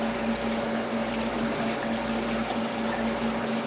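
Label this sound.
water pump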